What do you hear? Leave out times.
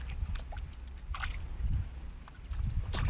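Hands sloshing and splashing in shallow muddy water while feeling for fish in the mud, in irregular splashes over a steady low rumble.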